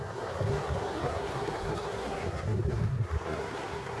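Water rushing and splashing in the wake of a sailboat moving at about 10 knots, with wind gusting on the microphone in low rumbles.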